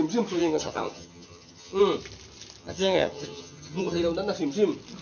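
Speech only: a man talking in bursts with short pauses.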